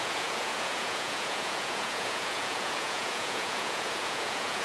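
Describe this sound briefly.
River water rushing steadily, a constant even hiss.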